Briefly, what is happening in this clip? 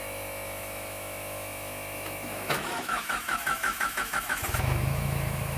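Engine of a lifted Suzuki Samurai rock crawler labouring at low speed over boulders, the revs rising and falling in bursts.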